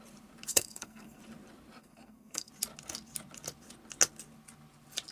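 Scattered light clicks and taps of hands handling small fabric flowers on a craft work surface, over a faint steady low hum.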